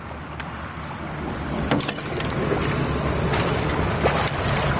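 A hooked jack Chinook salmon splashing and churning the water as it is drawn in to the bank, the splashing growing louder from about two seconds in with a few sharp splashes.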